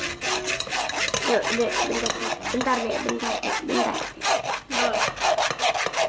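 A metal spoon scraping and stirring in a stainless-steel mesh strainer in rapid, repeated strokes, pressing thick blended cincau (grass jelly) leaf pulp through the mesh.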